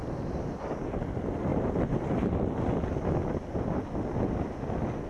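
Wind buffeting the microphone of a camera on a moving mountain bike: a loud, steady rumble that swells and eases a little.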